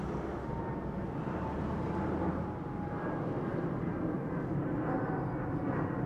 airplane flyes over Ealing, London, UK - airplane flyes over